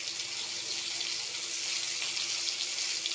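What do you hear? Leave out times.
Bitter gourd strips, green chillies and curry leaves sizzling as they shallow-fry in hot oil in a pan, a steady hiss with scattered small crackles.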